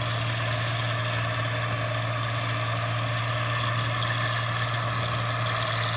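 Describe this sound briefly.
Old Holland rice combine harvester running steadily as it works through the paddy, its engine giving a constant low drone that holds the same pitch and level throughout.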